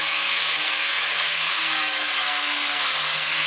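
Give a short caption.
Handheld DeWalt angle grinder with an abrasive disc running steadily against a steel tube frame, grinding off surface rust with a loud, high grinding hiss.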